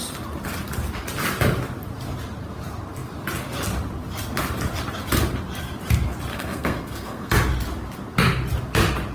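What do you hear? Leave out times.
Under-inflated Adidas Predator football being touched and dribbled with bare feet on a tiled floor: irregular thuds of foot touches and floor bounces.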